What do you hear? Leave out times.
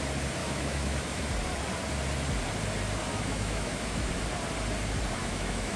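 Steady, even rushing of water, like a waterfall or fast-flowing stream.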